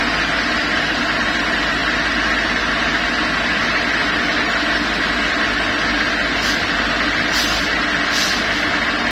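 Heavy diesel tanker truck engines running steadily at low speed as the trucks queue, with a few faint short hisses in the last few seconds.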